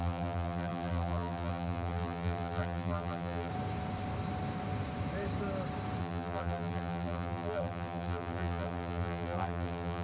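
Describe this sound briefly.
Walk-in cool room evaporator fans running: a steady low whoosh and hum with a thin steady whine above it.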